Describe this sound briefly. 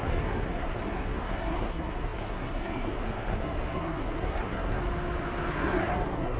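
Lyric Graffiti electric bike cruising at around 30 mph: wind rushing over the microphone and tyre noise, with a steady electric-motor whine.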